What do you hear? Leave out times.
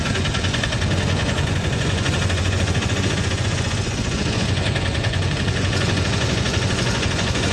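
Auto-rickshaw engine running steadily under way, heard from the driver's seat, with a constant low rumble.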